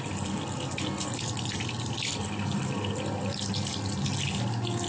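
Tap water running in a steady stream into a bathroom sink and splashing on the basin, with a gloved hand held under the stream.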